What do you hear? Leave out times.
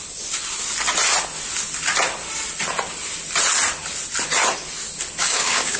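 Hands scooping and crumbling dry sand-and-cement powder in a metal pan, letting handfuls pour back: a string of irregular gritty rustles and pours.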